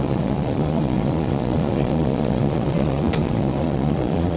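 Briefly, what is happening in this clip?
Steady cabin noise inside an Airbus A321 airliner on approach with flaps extended: a deep, even rush of engines and airflow, with a faint steady hum.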